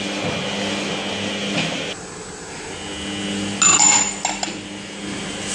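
A porcelain lid set down on a glass mug: one sharp clink with a short ring about four seconds in, then two or three small clicks as it settles. A steady low hum runs underneath.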